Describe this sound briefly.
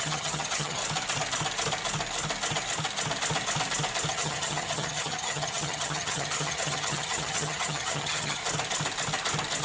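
Vintage Singer sewing machine running steadily, stitching a seam in shirt fabric with a fast, even clatter of the needle mechanism.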